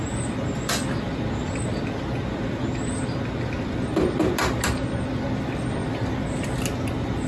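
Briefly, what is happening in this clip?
Egg frying in oil in a nonstick pan: a steady, low sizzle.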